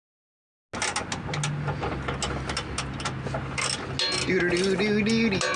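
Sharp metallic clicks and knocks as a new rear shock absorber is worked by hand into its upper mount on the frame, over a steady low hum. In the second half a muffled voice-like murmur joins in.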